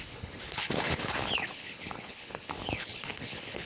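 Outdoor ambience: a steady high-pitched insect drone, two short falling bird chirps, and a few knocks and rustles from the phone being handled as it is moved.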